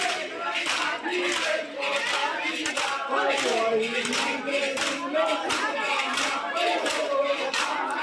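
Bamboo sticks and plastic pipes clacking together in rapid, uneven strikes as men spar in a stick-play dance, over a crowd of men's voices chanting and shouting.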